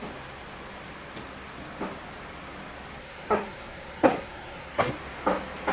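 Hands handling a cardboard figure box: a series of short knocks and clicks, about six of them, coming more often in the second half, over a faint steady hum.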